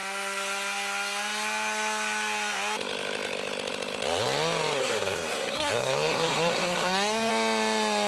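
Stihl chainsaw cutting a trough into the top of a pine stump, the start of an artificial rot hole for pine hoverfly larvae. The engine runs at a steady high pitch, and its note sags and recovers a few times around halfway as the chain works into the wood.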